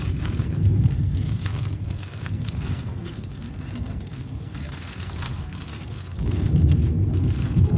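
Aluminium foil crinkling in many small sharp crackles as hands fold it around a chocolate tablet. A low rumble joins in about six and a half seconds in.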